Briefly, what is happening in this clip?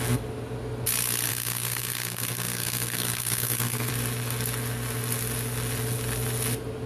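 High-voltage current arcing and burning through damp wood as it traces a Lichtenberg figure, a loud sizzling crackle over a low hum.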